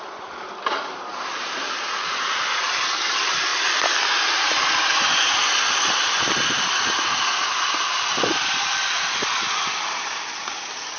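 Mineral spring water running into a plastic 1.5-litre bottle: a steady hiss that starts about half a second in and fades away near the end.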